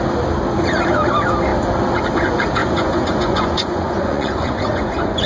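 Budgerigars chirping in short, squeaky calls, a cluster about half a second in and another near the end, over a steady background noise.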